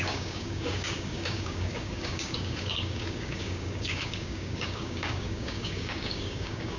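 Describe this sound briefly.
People eating.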